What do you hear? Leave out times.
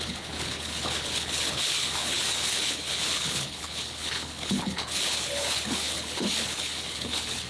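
Thin plastic bag and disposable plastic gloves crinkling and rustling as sliced pork intestines are scooped into the bag and it is twisted shut, with many small sharp crackles over a steady low hum.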